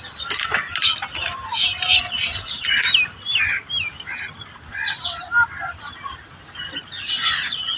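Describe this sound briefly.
Several small birds chirping and calling, faint, with many short notes and a few quick upward-curling whistles.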